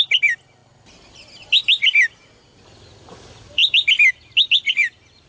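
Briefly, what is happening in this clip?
Red-whiskered bulbul calling over and over.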